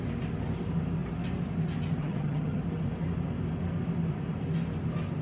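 Steady low machine hum, even and unchanging, with a few faint clicks scattered through it.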